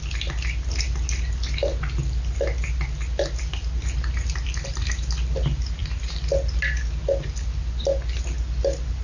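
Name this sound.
dripping tap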